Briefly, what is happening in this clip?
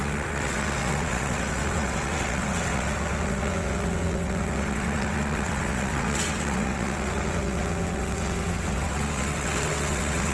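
Mitsubishi 120 hydraulic excavator's diesel engine running steadily under load while it clears a ditch. Its hydraulics whine and shift in pitch now and then, and a few sharp cracks and knocks come from the digging.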